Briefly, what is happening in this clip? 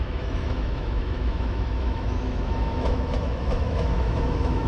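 EP20 electric locomotive approaching and passing with a steady hum and whine.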